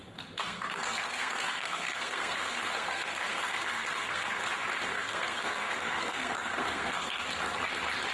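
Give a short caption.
An audience applauding: a few scattered claps.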